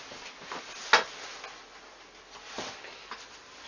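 Handling noise from a travel cot's fabric bassinet insert and its metal support rods being lifted and moved: soft fabric rustling with a few light clicks, one sharp click about a second in.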